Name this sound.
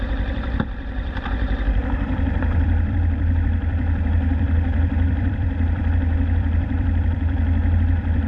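motorcycle engine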